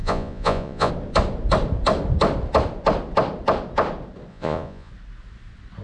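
Hammer blows in a steady rhythm, about three a second, some fourteen strikes in all, stopping about four and a half seconds in.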